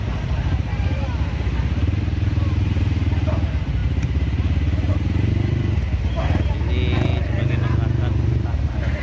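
Small motorcycle engines running steadily at low speed in a dense, slow-moving crowd of bikes, with people's voices mixed in.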